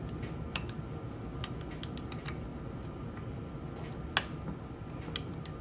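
Long screwdriver turning a screw into the steel spring plate of a Linotype linecaster's knife block: scattered small metallic clicks of the blade in the screw slot, with one sharper click a little over four seconds in, over a steady low hum.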